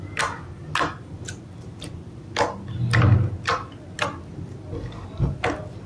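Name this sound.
slime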